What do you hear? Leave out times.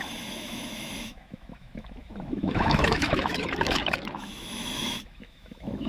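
Scuba diver breathing through an open-circuit regulator: a short hiss as each breath is drawn.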